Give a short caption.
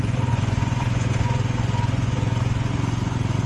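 Small petrol engine of a walk-behind two-wheel tractor with a rotary tiller running steadily.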